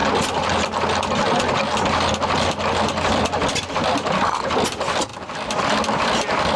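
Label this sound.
stationary engine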